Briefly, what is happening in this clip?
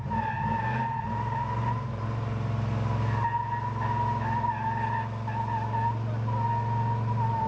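Muscle car doing a burnout.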